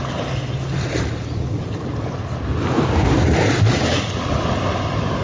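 Small waves washing over a shallow sandy shore, with wind noise on the microphone. About three and a half seconds in, a louder burst with a couple of low thumps, like a gust buffeting the microphone.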